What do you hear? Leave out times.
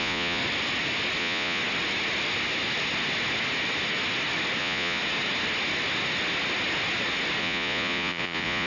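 Hybrid rocket motor firing on a static test stand.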